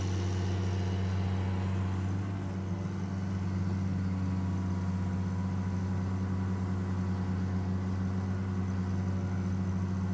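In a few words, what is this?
excavator engine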